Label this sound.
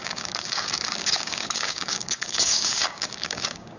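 card pack wrapper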